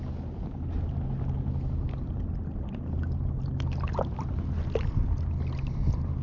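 Steady low hum of a boat engine running, with wind and sea noise on the action camera's microphone and a few light handling clicks about three and a half and four and a half seconds in.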